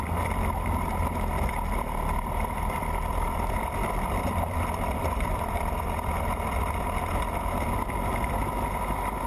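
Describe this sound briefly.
Racing kart engine running hard through a lap, heard close up from a camera mounted on the kart.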